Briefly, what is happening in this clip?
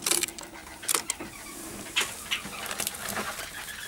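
Young budgerigars scrabbling and fluttering in a wooden nest box while they are handled, a busy run of scratching and wing rustling.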